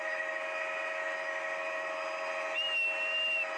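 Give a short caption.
Helicopter cabin noise: a loud, steady high whine from the turbine engine and gearbox.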